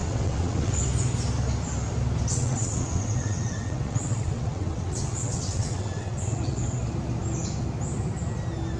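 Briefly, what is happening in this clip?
Birds chirping in short, high calls scattered throughout, over a steady low hum.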